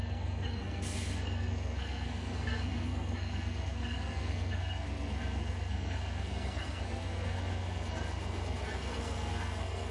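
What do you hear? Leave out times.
VIA Rail passenger train with an EMD F40PH-2 diesel locomotive rolling slowly into the station and stopping. The locomotive's diesel engine gives a steady deep rumble.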